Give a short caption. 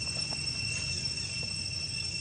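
Steady, high-pitched drone of insects in the forest, unbroken throughout, with brief chirps now and then over a low rumble.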